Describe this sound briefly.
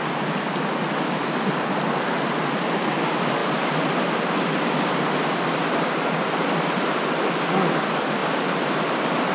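Steady rush of a mountain creek's flowing water.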